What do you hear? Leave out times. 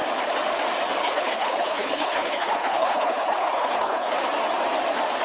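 Heavy rain pouring down in a storm.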